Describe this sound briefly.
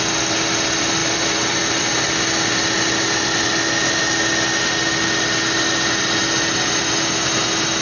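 Industrial grinding machine running steadily as its wheel grinds a metal bar fed past on roller guides: a constant hum under a strong, even high hiss.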